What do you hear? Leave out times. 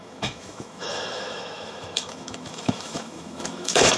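A cardboard shipping box being handled and pulled at: scattered knocks and scraping.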